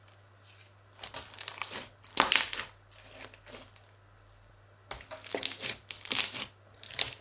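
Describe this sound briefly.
Crunchy slime with small beads mixed in, squeezed and pressed by hand, giving bursts of crunching and crackling with short quiet pauses between squeezes.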